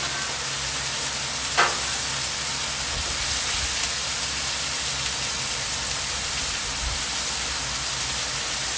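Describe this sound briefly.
Chicken and mushrooms sizzling steadily on a hot Blackstone flat-top griddle.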